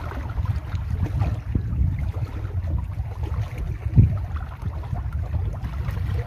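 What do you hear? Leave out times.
Wind buffeting the microphone over small waves lapping against lakeshore rocks, a steady low rumble with a splashy hiss on top.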